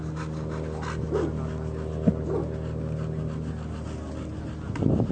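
Rottweiler panting quickly and steadily over a low steady hum. About four and a half seconds in, a louder burst of noise comes in.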